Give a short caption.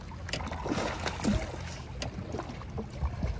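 Water splashing beside a small boat as a hooked fish thrashes at the surface while it is being landed, with a few scattered knocks against the boat.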